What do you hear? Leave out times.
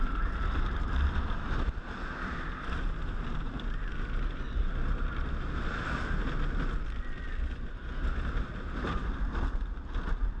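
Wind buffeting the microphone of a camera riding a Colossus train, an Intamin steel roller coaster, over a steady low rumble and rattle of the wheels running along the track at speed.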